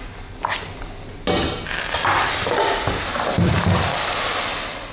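Butter and vegan pancake batter sizzling in a hot frying pan. The sizzle starts suddenly about one and a half seconds in, holds steady with a few low knocks, and eases off near the end.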